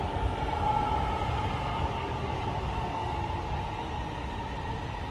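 Lahore Orange Line metro train pulling into a station and slowing to a stop: a low rumble of wheels on rail with a steady whine above it, getting gradually quieter.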